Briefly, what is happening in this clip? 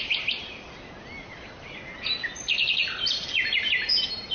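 Birds singing.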